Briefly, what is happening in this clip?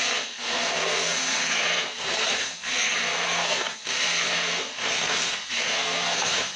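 Electric stick blender running in the lye-and-oil mixture of a hot-process soap batch.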